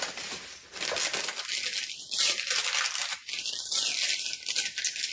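Tissue paper crinkling and rustling in the hands as a small wrapped item is unwrapped, in irregular crackly handfuls.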